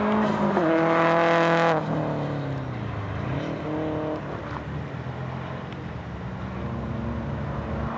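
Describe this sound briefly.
Cars at full throttle on a race track, passing one after another.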